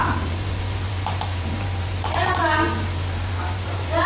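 Computer mouse clicking: two sharp clicks a little over a second in, then a quick run of four clicks about a second later, over a steady low hum.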